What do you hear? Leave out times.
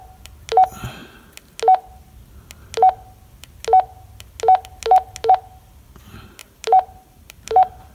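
Baofeng handheld transceiver's key beeps: about eleven short, same-pitched beeps at an uneven pace as its menu is scrolled one button press at a time, each with a faint click of the key.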